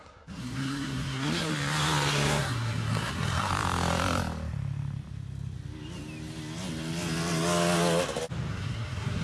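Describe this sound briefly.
Enduro dirt bike engines revving, the pitch climbing and dropping again several times as the throttle is worked.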